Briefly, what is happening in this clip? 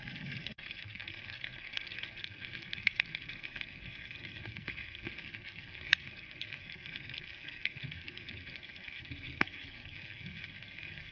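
Underwater sound through a diving camera.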